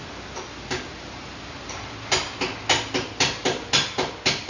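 A series of sharp knocks or taps, like hammer blows, one or two on their own and then coming steadily about three a second from about two seconds in.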